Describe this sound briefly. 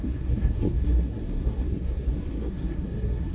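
Steady low rumble of a Virginia Railway Express Gallery IV bilevel passenger car rolling along the track, heard from inside the car's upper deck.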